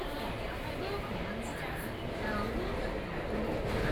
Taipei, Taiwan - Take the MRT